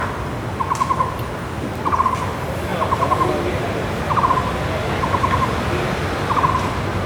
朱昌公園, Taipei City - Birdsong
Birdsong, in the Park, Traffic Sound, Children's play area
Please turn up the volume
Zoom H6 M/S